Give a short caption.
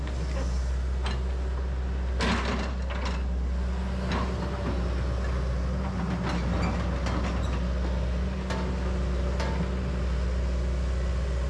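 John Deere 120C excavator's diesel engine running steadily under hydraulic load as it digs rocky dirt, with scattered knocks and clatter from the bucket and rocks.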